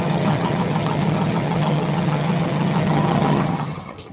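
Twin-turbo Subaru Forester's EJ20 flat-four boxer engine idling steadily, with exhaust still leaking at the wastegate, then switched off about three and a half seconds in, the sound dying away quickly.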